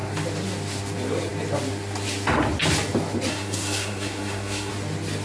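A steady low electrical hum, with faint voices nearby. About two and a half seconds in comes a sudden short clatter mixed with voices.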